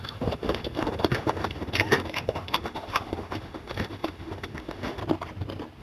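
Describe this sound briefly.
Close-miked eating sounds: chewing and crunching a mouthful of rice with petai beans and sambal, eaten by hand, with many short crunches throughout.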